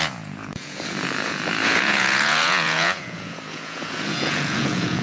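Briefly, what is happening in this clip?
Motocross dirt bike engines revving up and down as the bikes accelerate, shift and ease off around a dirt track. The sound jumps abruptly several times as one bike gives way to another.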